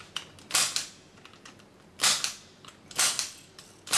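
Punch-down tool snapping three times, about a second apart, after a faint click, as it seats network cable conductors into a patch panel's terminal block and trims off the excess wire.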